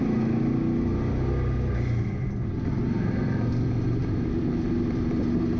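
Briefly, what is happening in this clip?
1965 Chevrolet Chevelle's engine heard from inside the cabin, running loud as the car drives, its pitch rising and falling with the revs.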